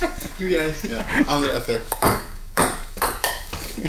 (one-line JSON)
{"title": "ping pong spelen", "date": "2011-09-09 16:15:00", "description": "ping pong spel\nplaying ping pong in the youth centre", "latitude": "52.15", "longitude": "4.45", "timezone": "Europe/Amsterdam"}